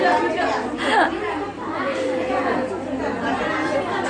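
Young children's voices chattering in a room, with one louder voice about a second in that falls in pitch.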